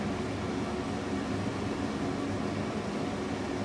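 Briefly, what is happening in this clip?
Twin-blower ceiling exhaust fan running steadily, a constant rush of air.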